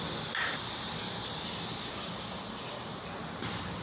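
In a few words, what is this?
spoon and bowl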